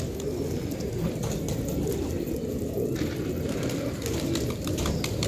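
A large flock of domestic pigeons cooing together in a steady, overlapping murmur, with scattered light clicks.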